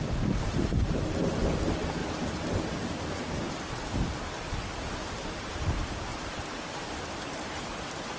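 Heavy rain pouring down steadily during a thunderstorm, with a low rumble of thunder dying away over the first couple of seconds.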